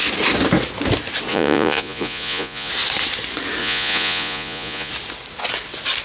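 Paper and card being handled in a thick handmade junk journal: rustling as a card is slipped back into a pocket and pages are turned and smoothed flat. There is one sharp tap about two seconds in.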